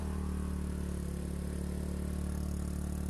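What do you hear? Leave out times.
Honda GX140 four-stroke single-cylinder engine on a snowblower being pull-started by its recoil cord.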